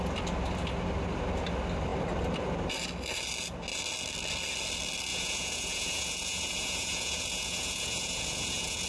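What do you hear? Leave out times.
Flux-core wire-feed welding arc on a steel gusset plate.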